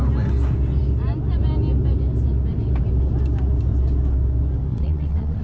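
Bombardier Q400's turboprop engines running on the ground, a loud steady low drone with a deep hum, heard from inside the cabin.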